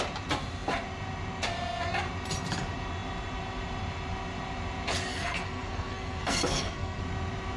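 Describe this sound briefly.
SYP4506 rice cake popping machine running through its cycle.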